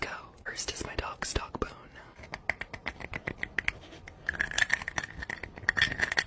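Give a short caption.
Close-miked ASMR eating.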